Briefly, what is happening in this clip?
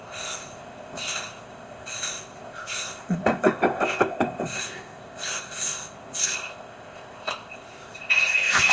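Light, repeated clinks of a small metal bowl as a rabbit eats from it, with bursts of laughter.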